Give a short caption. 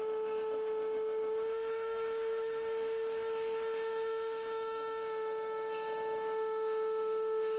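Eureka & Palisade No. 4, an 1875 Baldwin 4-4-0 narrow-gauge steam locomotive, blowing its whistle on one steady tone: a short blast, a pause.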